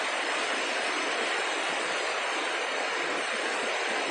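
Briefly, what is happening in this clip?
A steady, even rushing noise that holds at one level, with no tone, rhythm or separate knocks in it.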